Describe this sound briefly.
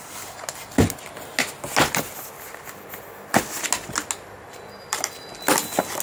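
A cat playing with a wand toy among cardboard boxes: a scatter of sharp taps and crinkly rustles.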